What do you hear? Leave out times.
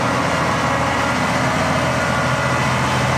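Heavy truck engine running steadily as the truck drives through mud on rubber tracks over its rear tandem axles.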